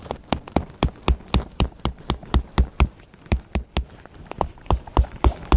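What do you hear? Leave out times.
Small hammer striking wooden sticks to drive them into the ground.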